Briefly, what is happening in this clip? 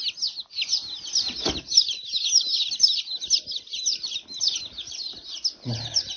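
A brood of day-old chicks from a hatchery box peeping continuously, many short high peeps overlapping. There are a few knocks as the cardboard box is handled.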